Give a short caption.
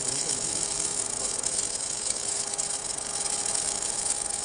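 Welding arc crackling and hissing without a break as a seam is run around a steel pipe turning on a roller welding rotator.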